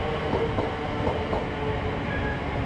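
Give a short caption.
London Underground 1992 stock Central line train pulling out.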